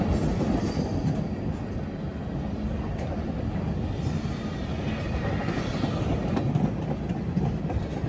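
Freight train of tank cars rolling past close by: a steady rumble of steel wheels on rail with scattered clicks over the joints. A faint high wheel squeal comes and goes, strongest around the middle.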